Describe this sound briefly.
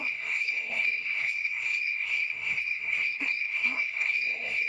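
Crickets chirping.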